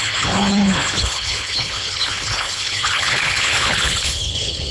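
Water trickling and lapping against a small paddle boat, with a short low hum about half a second in and a louder splashy hiss around three to four seconds in.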